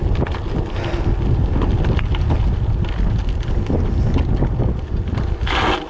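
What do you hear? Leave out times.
Wind buffeting the microphone while riding an electric bike, a steady low rumble.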